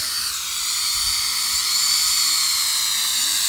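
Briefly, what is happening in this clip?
Small foldable quadcopter drone's motors and propellers whining in flight, the pitch dipping and rising again several times as the throttle changes. Low rumbling of wind on the microphone underneath.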